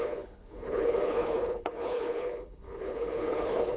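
Flexo plate cutter's blade head sliding along the cutter bar, scoring a flexographic plate in three light strokes, with a sharp click about two seconds in. This is the first cut that takes most of the waste off the plate's edge.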